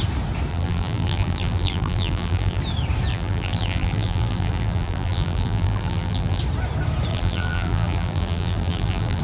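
Birds chirping: many short, falling calls scattered throughout, over a steady low rumble.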